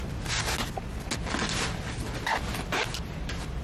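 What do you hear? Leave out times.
Things being handled and packed into a soft suitcase: fabric rustling and light clicks and knocks.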